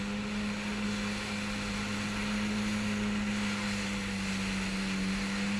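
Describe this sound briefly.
Jet ski engine running steadily at speed.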